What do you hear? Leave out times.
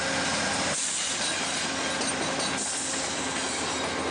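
VIA Rail passenger train, a GE P42 diesel locomotive hauling LRC cars, rolling slowly into the station. The wheels rumble steadily and click over rail joints and switches, with some wheel squeal.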